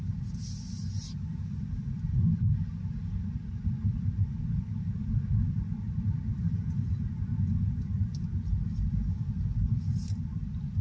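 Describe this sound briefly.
Road and engine noise of a car driving, heard from inside the cabin.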